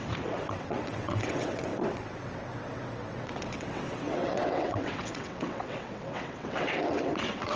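Breathing through a respirator: several long, hissing breaths, with a few sharp clicks and knocks of debris underfoot in between.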